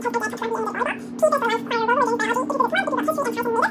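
A woman's voice sped up into a fast, garbled, unintelligible gabble, with a steady low tone underneath.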